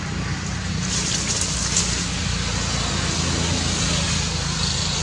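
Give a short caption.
Steady outdoor background noise: a low, choppy rumble with an even hiss over it, and no clear animal calls.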